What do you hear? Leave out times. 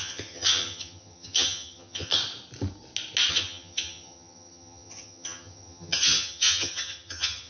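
A spoon clicking and scraping against the inside of a glass jar in quick, irregular strokes as fermenting rice and fish are pressed down to pack them tight.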